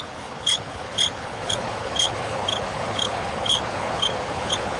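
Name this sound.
wood rasping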